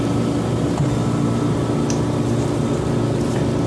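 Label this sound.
chopsticks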